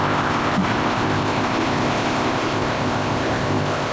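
Water pouring over small stone steps in a Mughal garden water channel: a steady, continuous splashing.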